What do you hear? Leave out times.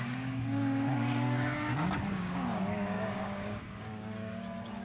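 Two rally car engines, a Peugeot 205 and a BMW E30, accelerating away along the stage.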